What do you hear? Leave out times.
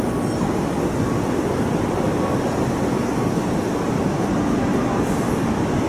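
Steady rumble of idling fire trucks and city traffic.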